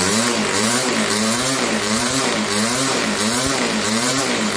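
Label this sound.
model engine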